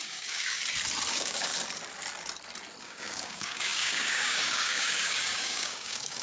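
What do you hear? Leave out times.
1:64-scale Hot Wheels die-cast cars (a Chrysler 300C and a Ferrari GTO) rolling down a gravity race track: a hissing, rattling roll with many small clicks.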